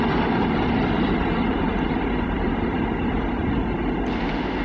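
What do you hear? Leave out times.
Train running on the rails with a steady rumble.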